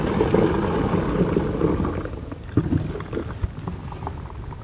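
Foamy fertiliser solution poured from a plastic bucket into a plastic knapsack sprayer tank: a splashing pour that dies down about two seconds in, followed by a few light knocks.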